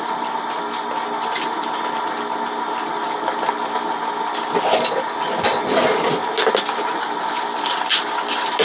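Wire hand whisk stirring flour into a thick batter in a stainless steel bowl: soft scraping, with a few sharp clinks against the metal in the second half. A steady background hum runs underneath.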